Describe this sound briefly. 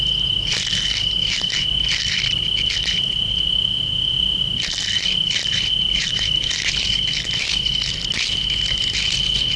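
A Central Asian tortoise biting and chewing plant shoots: irregular crisp crunches in clusters, over a steady high insect trill.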